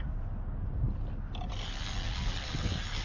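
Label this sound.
fishing reel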